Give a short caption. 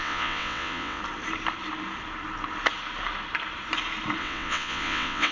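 Ice hockey play in a rink: a steady hiss of skate blades scraping the ice.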